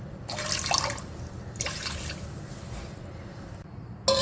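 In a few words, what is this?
pouring water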